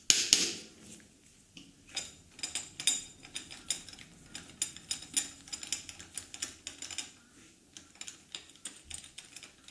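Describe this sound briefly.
T-handle hex key unscrewing the front fuel-tank mounting bolt on a 2001 Yamaha R1: a run of quick small metallic ticks and clicks with a few sharper knocks.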